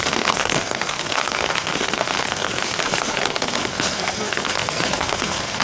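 Steady rain falling, with many sharp, close drop hits sounding as quick clicks through it.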